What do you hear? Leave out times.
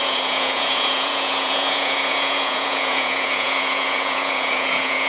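Electric hand mixer running steadily at one speed, its twin beaters whipping cream in a stainless steel bowl. The motor's even whir.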